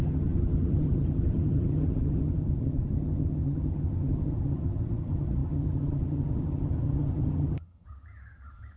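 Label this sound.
car, geese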